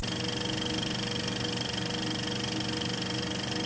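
A steady, even drone of several held tones with a faint buzzing texture. It starts suddenly just after the start and cuts off abruptly at the end.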